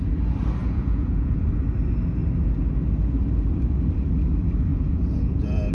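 Car being driven at road speed, heard inside the cabin: a steady low rumble of engine and tyre noise, with a brief swell about half a second in as an oncoming van passes.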